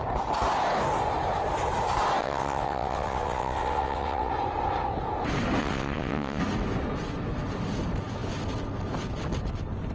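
Missile rocket motors roaring as missiles climb away after launch from a four-tube launcher. About five seconds in, the roar drops to a lower, crackling rumble.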